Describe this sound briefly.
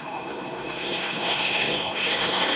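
Woodturning gouge cutting a spinning wooden handle on a lathe.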